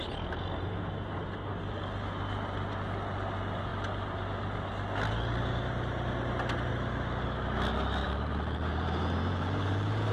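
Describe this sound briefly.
Oliver 1955 tractor engine running at low speed with a couple of knocks.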